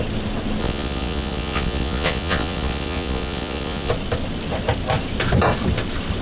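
Screwdriver working a terminal screw on a boat's AC switch panel: scattered small clicks and taps of metal on metal, with a louder knock about five and a half seconds in.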